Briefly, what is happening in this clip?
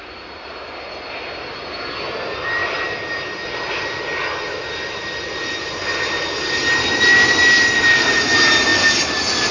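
A Boeing 767-300ER freighter's twin jet engines on final approach, passing low overhead.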